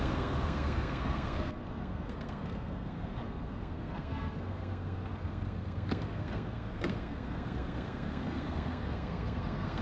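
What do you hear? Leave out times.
A Mercedes-Benz Citaro single-deck bus driving past close by.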